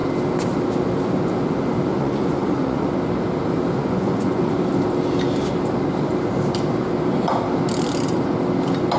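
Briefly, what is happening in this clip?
Steady workshop hum with a constant droning tone, broken by a few sharp metallic clicks and clinks from a wrench on the camshaft gear bolts as they are loosened and retorqued.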